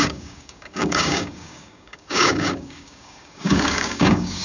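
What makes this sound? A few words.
file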